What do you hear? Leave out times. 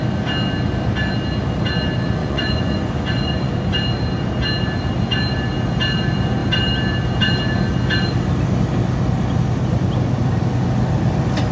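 General Electric GEU-20 diesel-electric locomotive running as it moves slowly.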